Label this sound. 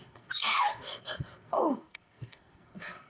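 boy's voice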